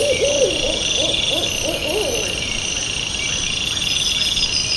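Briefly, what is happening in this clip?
Night insects calling.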